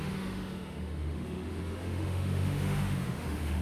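A steady low mechanical hum with a hiss over it, getting slightly louder about halfway through.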